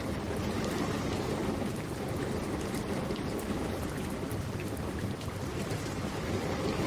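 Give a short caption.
Steady, heavy rain.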